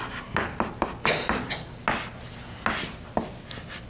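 Chalk on a blackboard as a formula is written: a string of sharp, irregularly spaced taps and short scrapes as each stroke hits the board.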